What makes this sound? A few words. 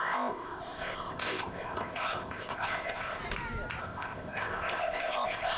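softball bat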